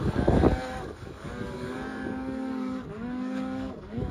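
Snowmobile engine revving hard as the sled climbs through deep powder, its pitch rising, holding, dipping briefly about two and a half seconds in and climbing again as the throttle is worked.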